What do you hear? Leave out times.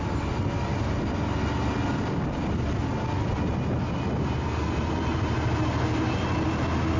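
Diesel engine of a V/Line N class locomotive (an EMD 12-cylinder two-stroke) running as it hauls a passenger train slowly along the platform.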